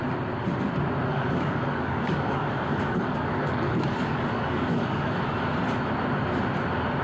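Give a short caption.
Bus terminal ambience: bus engines running and revving up as buses pull in and away.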